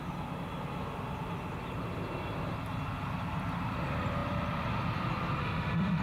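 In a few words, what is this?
freight train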